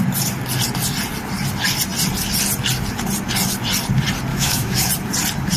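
A hand rubbing and pressing a crumbly wheat flour, ghee and sugar mixture against the sides of a metal bowl, a rasping stroke repeating about two or three times a second.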